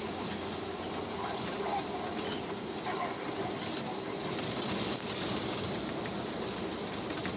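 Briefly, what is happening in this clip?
Rattling ride noise from an open jeep driving along a rough lane: the body and fittings clatter over the road surface over the engine and wind noise, with a steady high hiss.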